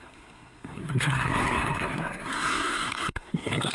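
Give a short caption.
Scuba regulator breathing heard underwater.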